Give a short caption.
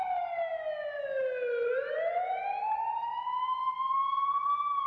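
A siren wailing.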